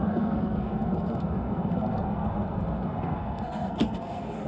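Steady rumble of road traffic crossing the highway bridge overhead, with one sharp click about four seconds in.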